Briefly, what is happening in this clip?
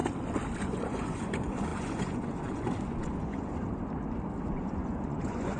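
Water splashing and lapping as a Newfoundland dog swims with a stick, with wind rumbling on the microphone.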